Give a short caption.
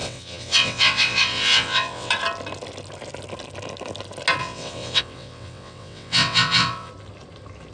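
A metal spoon stirring and scraping through chicken stew in a stainless steel pot, with repeated sharp clinks against the metal over a faint steady hiss.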